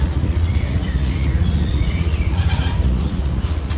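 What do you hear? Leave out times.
Outdoor ambience of scattered short bird chirps over a steady low rumble of background noise.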